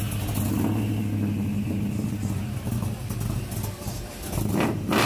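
Chevrolet C-10 pickup's engine idling steadily with a low, even exhaust note, and two short hissing bursts near the end.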